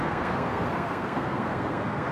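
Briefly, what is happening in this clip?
City street traffic beneath an elevated expressway: cars and trucks passing with a constant wash of road and tyre noise.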